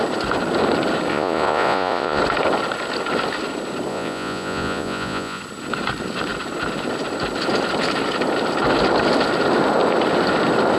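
Off-road riding noise: tyres rolling over a loose gravel dirt track, with rattles and small knocks from the vehicle carrying the camera. It eases off briefly about five and a half seconds in.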